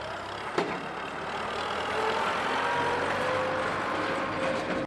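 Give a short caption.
Kubota M6040SU tractor's diesel engine running steadily as the tractor drives slowly over stubble, with a few knocks and clatters.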